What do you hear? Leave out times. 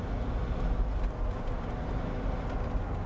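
Force Gurkha Extreme's four-cylinder diesel engine running steadily under way, heard from inside the cabin, with road and tyre noise beneath it. The engine is pulling in a high gear at low revs with no gear change.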